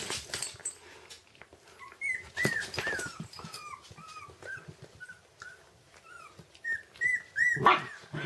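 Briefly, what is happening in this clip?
Puppies whimpering: a string of short, high squeaks, each falling in pitch, with scraping and knocking noises between them.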